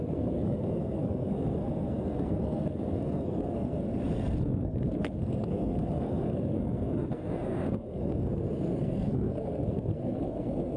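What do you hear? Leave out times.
Steady rushing wind buffeting an action camera's microphone as a skier descends, mixed with skis running over packed groomed snow; a loud low rumble with no break.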